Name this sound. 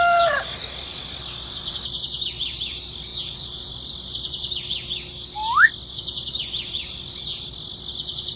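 rooster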